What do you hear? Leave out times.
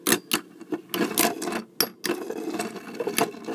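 Two Beyblade spinning tops whirring and scraping around a plastic stadium, with frequent sharp clacks as they collide and strike the walls.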